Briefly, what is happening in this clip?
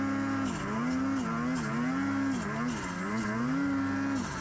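Mountain snowmobile's two-stroke engine being blipped and revved over and over while riding through deep powder.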